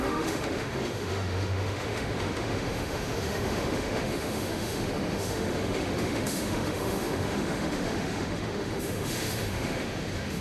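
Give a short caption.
Freight cars rolling past, their wheels clattering over the rail joints.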